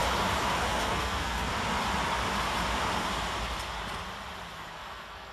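Southern Class 377 Electrostar electric train of two coupled units passing through: a steady rush of wheels on rail and air that fades away over the last couple of seconds as the train draws off.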